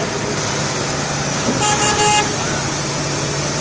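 Street traffic with a vehicle horn giving a short double toot about two seconds in, over a steady low engine hum and road noise.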